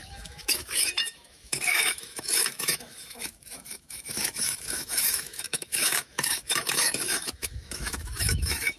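Irregular scraping and clinking of a tool against the tractor's metal as caked earth is scraped off, in quick bursts of strokes with short pauses between.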